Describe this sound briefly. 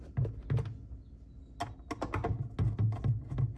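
Hand screwdriver driving screws into the plastic base of an electric pencil sharpener: a run of small, irregular clicks and taps as the bit works in the screw heads and the plastic housing shifts in the hand.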